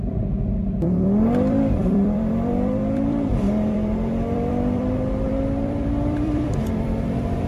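Audi RS3's straight-piped five-cylinder engine pulling through the gears. Its pitch climbs and drops back at each upshift, about four times.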